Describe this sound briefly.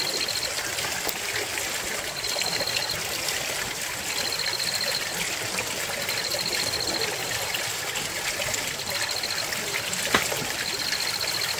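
Water running and trickling steadily.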